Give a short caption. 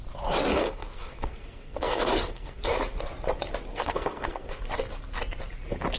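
Close-miked biting and chewing of a crisp pan-fried chive pancake.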